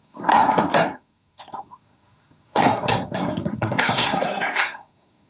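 Hard plastic toy cups clattering and scraping against a bathroom countertop as an African grey parrot knocks them about and turns one over: a short clatter about half a second in, then a longer run of knocks and scraping from near the middle.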